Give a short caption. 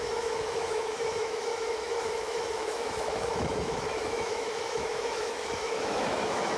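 A long freight train of bogie covered hopper wagons rolling past close by, its wheels running on the rails with a steady ringing tone over the noise.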